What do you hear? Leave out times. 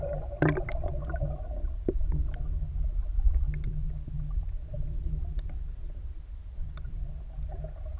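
Underwater sound in a murky river.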